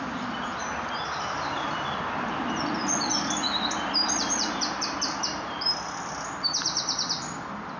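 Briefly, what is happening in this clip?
Songbirds singing, with two bouts of rapid, high trilled phrases.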